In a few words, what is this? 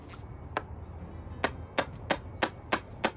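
hammer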